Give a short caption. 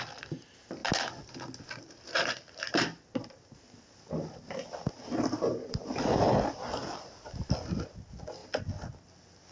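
Power drill boring into a rusty metal-covered bench top in short runs, with knocks and clatter of handling between.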